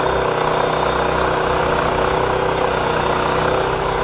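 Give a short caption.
Engine of a homemade bandsaw mill running steadily under load as the band blade saws through a log of dry spruce, which is hard to cut.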